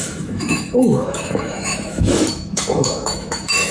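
Spoons clinking and scraping against bowls while eating noodles: several sharp clinks, the loudest near the end.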